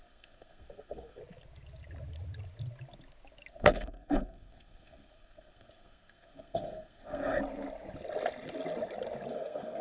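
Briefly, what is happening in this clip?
Water sloshing and gurgling against an underwater camera housing mounted on a speargun, with a few sharp knocks.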